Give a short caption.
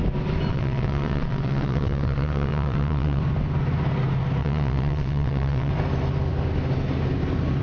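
Freight train passing close by on the track.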